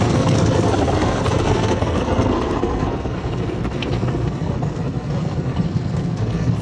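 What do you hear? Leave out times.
Automatic car wash heard from inside the car.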